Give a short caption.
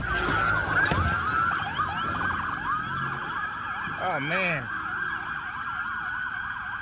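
Several police car sirens wailing and yelping at once, their rising and falling tones overlapping.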